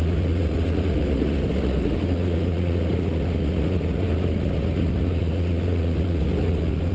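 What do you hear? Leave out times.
Citabria 7ECA's 115 hp four-cylinder aero engine and propeller running under power, heard from inside the cockpit as a steady loud drone.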